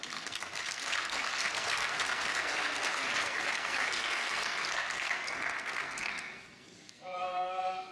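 Audience applauding, a dense crackle of many hands clapping that dies away about six seconds in. A brief held tone follows near the end.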